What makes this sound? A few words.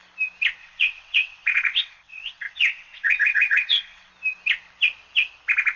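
bird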